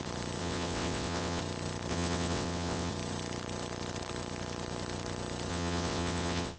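Hiss and steady hum of old VHS tape playback, with scattered crackles. The hiss cuts off sharply near the end, leaving only a faint low hum.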